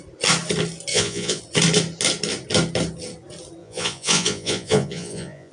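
Upturned drinking glass rim pressed and twisted into sugar sprinkles on a ceramic plate: irregular clinks and scrapes of glass on the plate, one to three a second, stopping near the end.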